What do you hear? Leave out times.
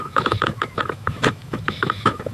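Screwdriver tip turning in the small screw that holds the steel blade of a plastic pencil sharpener.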